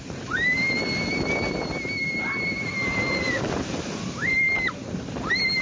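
Young girl screaming on a moving roller coaster: one long high scream held about three seconds, then two short screams near the end, over loud wind rushing across the microphone.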